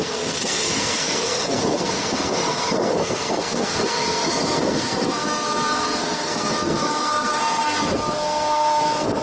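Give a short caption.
Northern Class 319 electric multiple unit running through a station: steady rolling noise with knocks and clatter from the wheels over the rails.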